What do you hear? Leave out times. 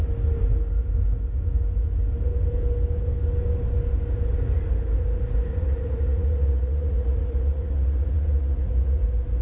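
Cab of a class 189 (Siemens ES64F4) electric locomotive under way: a steady low rumble with a whine that creeps slowly up in pitch.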